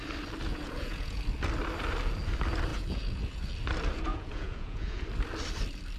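Mountain bike ridden fast down a dirt trail: knobby tyres rolling and crunching over packed dirt, with wind rumbling on the microphone. The tyre noise swells about one and a half seconds in and again about three and a half seconds in.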